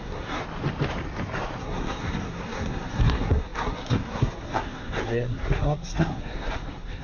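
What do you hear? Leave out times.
Bicycle rattling over a rough gravel and cobblestone road surface, with irregular knocks.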